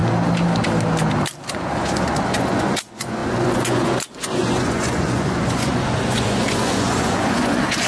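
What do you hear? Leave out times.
Street traffic, cars and an engine hum going by, with a run of sharp clicks from a hand staple gun fastening paper flyers to a wooden utility pole.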